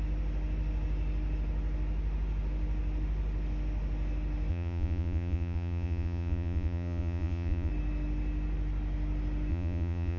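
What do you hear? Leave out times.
Aircraft tow tractor's diesel engine running steadily under load while towing an ATR 72-600 turboprop: a heavy, even low drone with a steady hum that sags slightly in pitch.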